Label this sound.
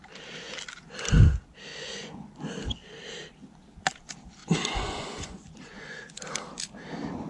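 breathing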